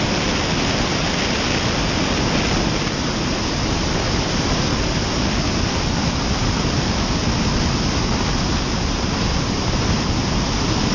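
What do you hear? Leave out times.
Steady rush of wind noise from the airflow over a camera mounted outside under the wing of a Cessna 172 Skyhawk in flight, an even, unbroken hiss that covers everything else.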